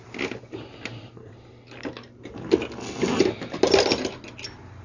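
Metal tools clinking and rattling as sockets are rummaged through, busiest and loudest about two and a half to three and a half seconds in.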